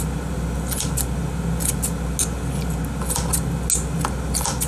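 Kitchen scissors snipping through pieces of squid: about ten short, sharp snips at irregular intervals, with a faint steady hum beneath.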